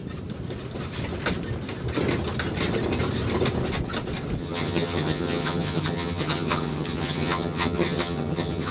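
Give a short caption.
Ride noise aboard a rubber-tyred mini road train: the tractor unit's engine and the tyres running steadily, with the open carriages rattling and clicking.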